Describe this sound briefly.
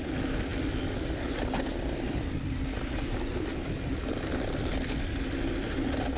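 Wind rushing over the camera microphone and the tyres of a mountain bike rolling over loose, dusty dirt singletrack on a fast descent, with a steady hum underneath.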